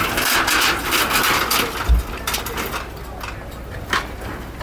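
Light knocks and rattles from a wooden-framed street stall being gripped and shifted by hand, with one dull low thump about two seconds in. Quieter for the second half.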